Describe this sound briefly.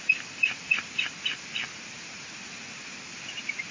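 Bald eagle calling close to the microphone: a quick series of about eight short, high, sharp notes.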